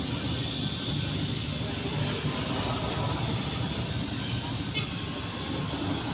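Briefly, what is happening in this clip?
Small electric motor-driven grinding wheel running while a rubber bushing is held against it and ground to shape, a steady high-pitched hiss with a low hum under it.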